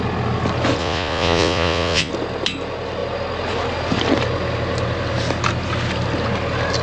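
Water sloshing as a long-handled scoop is worked through a rubber-tire cattle water trough, with two sharp knocks of the tool about two seconds in. A tractor engine idles steadily underneath.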